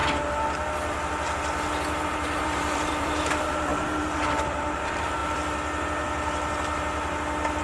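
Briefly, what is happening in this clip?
Concrete pump truck running steadily.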